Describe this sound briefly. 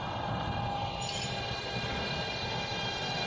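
Subway train arriving and braking to a stop, with the electric whine of its propulsion carrying several high tones.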